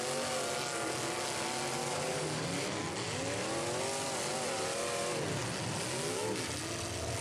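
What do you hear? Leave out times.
Several demolition derby cars' engines revving hard together, their pitches climbing and falling over one another as the cars accelerate, back up and ram.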